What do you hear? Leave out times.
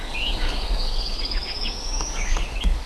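Songbirds singing in open woods.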